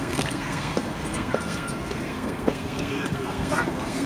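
Open-air ambience at a football pitch: scattered, faint shouts and calls from players and spectators over a steady background, with a few light knocks.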